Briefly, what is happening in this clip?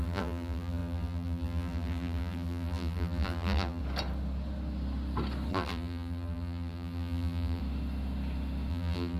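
Sany crawler excavator's diesel engine running steadily while digging, with scattered short knocks and clanks as the bucket and boom work the soil.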